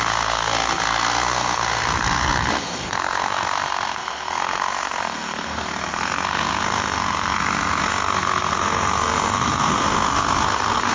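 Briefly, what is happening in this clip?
Motorcycle engines of track-kit snow bikes running and revving as they ride over snow, the pitch repeatedly climbing and dropping with the throttle.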